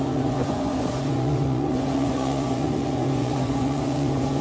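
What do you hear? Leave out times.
Outboard motor of an open wooden boat running at speed, a steady unchanging drone, with water rushing past the hull and wind on the microphone.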